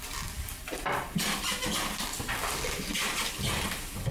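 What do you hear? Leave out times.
Footsteps of two people walking away across a floor: a run of irregular soft thuds.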